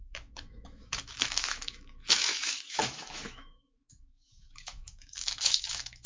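Crinkling and tearing of a foil trading-card pack wrapper being handled and opened, in two spells with a short quiet gap between. A few light clicks of cards being handled come first.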